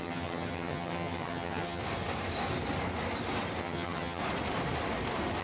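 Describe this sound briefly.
Oyang high-speed paper bag machine running at production speed: a loud, steady, fast mechanical clatter.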